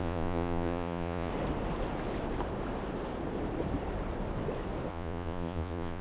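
Fast, turbulent river water rushing around a kayak, with wind buffeting the microphone. A couple of low bumps near the end.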